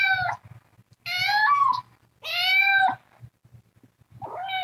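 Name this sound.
cat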